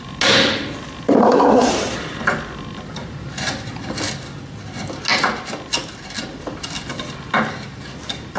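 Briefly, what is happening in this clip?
Wood chisel being struck repeatedly to chop into old elm.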